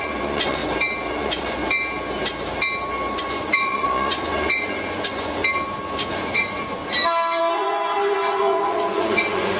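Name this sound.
train horn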